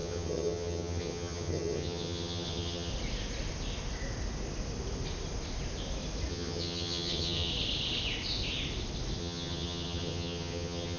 birds such forest pigeon singing
forest birds in Finland
nature, birds, field-recording